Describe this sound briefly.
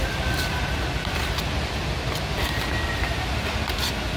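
Metal spoon stirring a thick garlic-sauce and cilantro paste in a small white bowl: soft scraping with a few light clicks of the spoon against the bowl, over low steady background noise.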